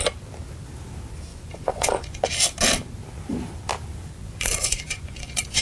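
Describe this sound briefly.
Small steel ice-crusher blades and washers clinking as they are slid off an ice dispenser auger shaft and set down: scattered light metallic clicks.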